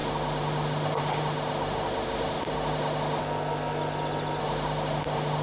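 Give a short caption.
Crickets chirping in short trills over a steady low hum.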